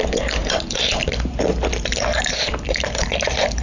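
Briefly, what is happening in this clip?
A young girl talking close to the microphones while eating, with wet chewing and mouth sounds from spicy tteokbokki.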